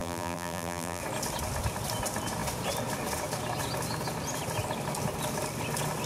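A flock of wild turkeys foraging, heard faintly: scattered short high chirps and light clicks over a quiet background.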